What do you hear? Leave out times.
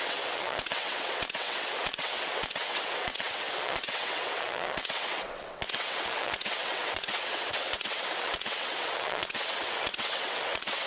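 Handgun shots fired in quick strings at steel targets, shot after shot with little pause.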